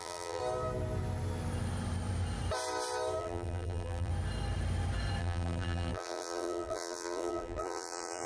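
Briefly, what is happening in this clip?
NJ Transit ALP-45DP locomotive's unrestricted Nathan K5LA five-chime horn sounding a grade-crossing sequence: a short blast, a longer one.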